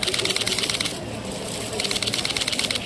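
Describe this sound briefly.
Camera shutters firing in rapid bursts.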